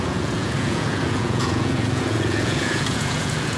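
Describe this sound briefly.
Busy roadside cooking ambience: steady road traffic swelling and fading, a few sharp crackles from the wood fires under the woks, and voices in the background.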